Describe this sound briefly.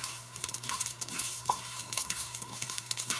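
Wooden spatula stirring and scraping dry spice seeds (coriander and sesame) as they toast in a nonstick frying pan: a steady run of small scrapes, rattles and light crackles, over a steady low hum.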